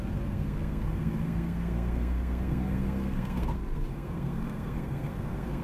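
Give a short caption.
Car driving, heard from inside the cabin: a steady engine and road rumble.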